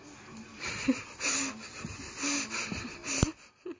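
Dogo Argentino puppy squirming on his back, making a run of breathy huffs with low grunts, about four of them a second or so apart, with a sharp tap near the end.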